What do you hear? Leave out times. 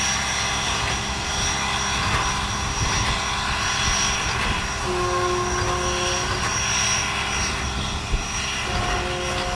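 Class QJ steam locomotives standing in a depot.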